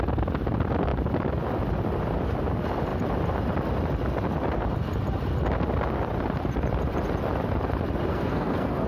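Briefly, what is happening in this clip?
Wind buffeting a phone's microphone on a moving motorcycle, a steady rushing noise with a low rumble of the ride underneath.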